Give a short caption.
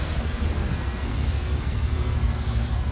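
City street traffic with a steady low engine rumble.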